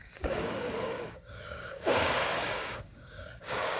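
A child blowing on a glowing piece of char cloth in four long breaths, the third the loudest, to keep alive the ember that a ferro rod spark has just lit.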